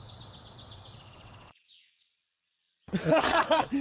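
A bird's rapid high trill over outdoor background, cut off abruptly just under two seconds in. After a second of silence, a loud, rough growling voice starts about three seconds in: a zombie growling as it tears into a body.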